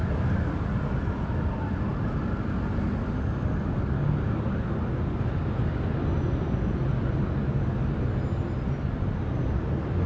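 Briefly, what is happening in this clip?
Steady heavy road traffic with an emergency vehicle's siren wailing over it.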